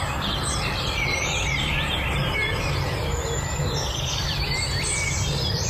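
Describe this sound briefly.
Many songbirds singing and chirping in a morning chorus over a steady low rumble.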